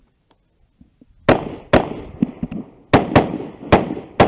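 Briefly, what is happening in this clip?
Semi-automatic carbine fired at close range in quick strings of shots, about thirty in all, with short pauses between strings. A few faint clicks come before the first shot.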